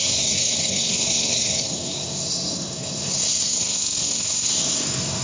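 Chorus of cicadas buzzing in a dense, high hiss that swells louder about three seconds in, peaks, and eases off again near the end.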